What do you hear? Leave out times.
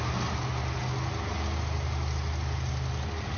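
Monster truck engines running with a deep, steady rumble, the pitch shifting a little up and down.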